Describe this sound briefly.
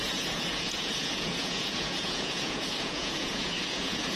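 A dog eating fried noodles off a glass tabletop: small wet licking, smacking and chewing clicks, off and on, over a steady hiss.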